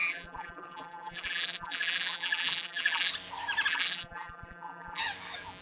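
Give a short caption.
Wild birds calling: scattered chirps.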